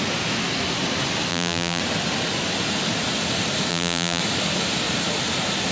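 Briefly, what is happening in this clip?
Water pouring over a low river weir.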